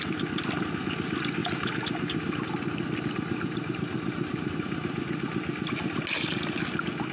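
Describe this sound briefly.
Shallow river water sloshing and splashing around a wader's arms and hands as he searches the bottom for mussels.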